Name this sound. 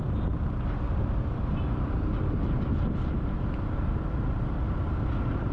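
siren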